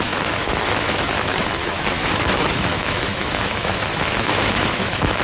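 Hiss and crackle of an old 1930s optical film soundtrack, with a faint low hum and a few scattered sharp pops.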